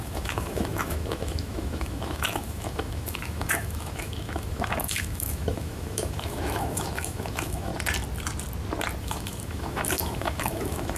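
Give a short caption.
Close-miked chewing and crunching of a person eating a rice meal by hand, with irregular sharp clicks and smacks throughout.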